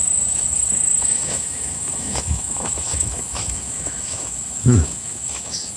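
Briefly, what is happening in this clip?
A steady, high-pitched insect chorus buzzing on one pitch, with light rustling and scattered clicks of footsteps through tall grass.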